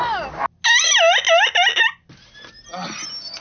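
A high-pitched voice making loud, repeated rising-and-falling vocal swoops for about a second, followed near the end by a short laugh.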